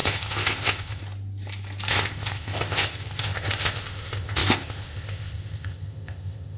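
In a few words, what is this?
plastic bag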